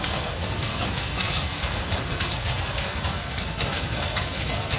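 Freight train of loaded flatcars rolling past, a steady rumble of steel wheels with scattered clicks and clatter over the rail joints.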